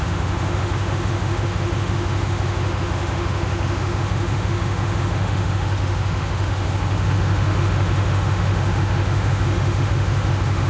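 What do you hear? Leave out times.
2015 Ram 1500's 5.7-litre Hemi V8 idling steadily, heard close up in the engine bay, with engine-flush detergent circulating through the crankcase.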